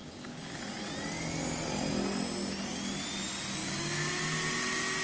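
Electric drill drilling into a brass lock cylinder: it starts with a click, its whine climbs in pitch over the first couple of seconds, then runs at a steady pitch with a hiss.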